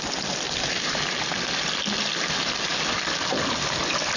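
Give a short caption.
Bacon sizzling and spitting in a hot frying pan on a portable gas stove: a steady crackling hiss with many small pops.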